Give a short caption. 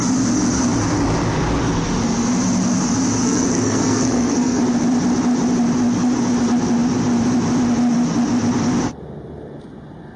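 Steady, loud cockpit noise of an A-10C Thunderbolt II's twin TF34 turbofans and rushing air, with a steady high whine and a low hum.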